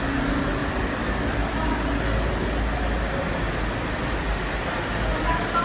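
Steady low rumble of cars idling in a queue, with no sudden events.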